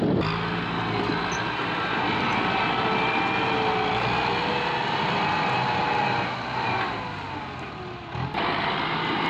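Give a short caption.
Kubota tractor's diesel engine running under load as its front blade pushes through brush and small trees, with a higher whine that rises and falls.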